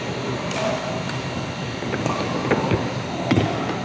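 Badminton rackets hitting a shuttlecock during a doubles rally: several sharp hits about a second apart, over steady hall noise.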